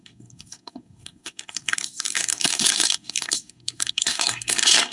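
Foil trading-card pack crinkling and being torn open by hand, starting about two seconds in after a few light handling clicks, with sharp snaps of the foil along the way.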